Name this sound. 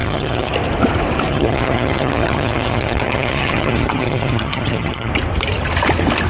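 stream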